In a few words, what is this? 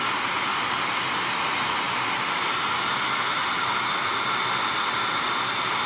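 hair dryer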